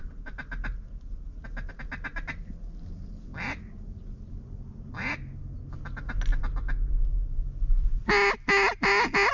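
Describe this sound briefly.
Mallard-style duck quacking: soft quick chatter and a couple of short whistles.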